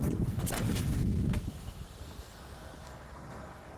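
A disc golf backhand throw off a concrete tee pad: rumbling, wind-like noise with scuffing steps and a couple of sharp clicks over the first second and a half as the thrower drives through and releases. Then quieter outdoor background.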